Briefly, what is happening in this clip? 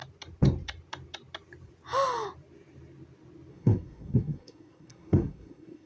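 Fingers tapping and knocking on a TV screen close to the microphone: rapid clicking with a dozen or so heavier thumps.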